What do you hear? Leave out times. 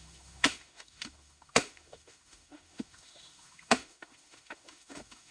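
Machete striking and splitting a green bamboo pole.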